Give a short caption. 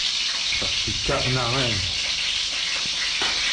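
Cencaru (torpedo scad) frying in hot oil in a pan: a loud, steady sizzle that eases off a few times and swells back. Light knife taps on a cutting board come through it as shallots are sliced.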